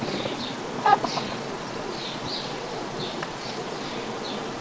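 Birds chirping: short high calls, a couple each second, over a steady outdoor hiss, with a brief rattling call about a second in.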